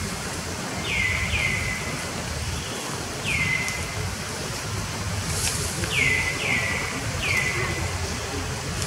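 A bird calling repeatedly in the trees: six short notes, each sliding down and briefly held at the end, some coming in pairs, over a steady outdoor hiss.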